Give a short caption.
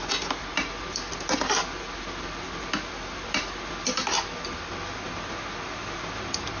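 Kitchenware clinking and clacking: scattered sharp knocks of dishes and utensils, some in quick pairs and triplets.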